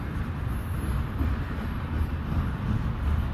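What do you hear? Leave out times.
Double-stack intermodal container freight train rolling past close by, a steady low rumble of its wagons' wheels on the rails.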